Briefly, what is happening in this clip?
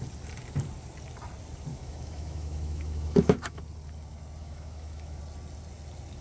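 Tesla Supercharger cable handled and its connector pushed into a car's charge port.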